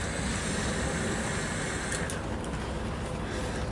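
A draw on an e-cigarette: a short click, then a steady hiss of air and vapour through the device for about two seconds, fading to a softer hiss.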